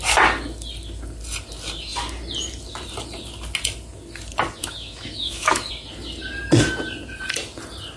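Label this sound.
tableware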